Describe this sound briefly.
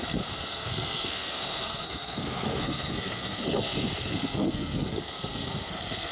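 NJ Transit ALP-46A electric locomotive pushing a commuter train away along the track: a low, uneven rumble of the train running.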